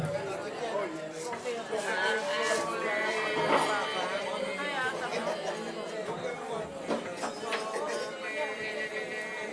San Basilio Del Palenque, Bolivar, Colombia - Lumbalu Evaristo Marquez
Last night of the funeral ritual celebrated in San Basilio de Palenque.
Zoom H2n inner microphones
XY mode, head's level
15 July 2013